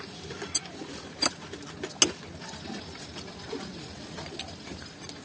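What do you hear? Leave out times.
Close-up eating sounds: fingers working and squishing biryani rice against a plate, with chewing and a few sharp mouth or finger clicks.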